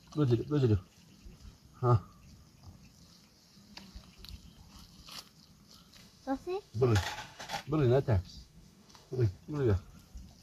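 Short spoken phrases with quiet gaps between them; no other sound stands out above them.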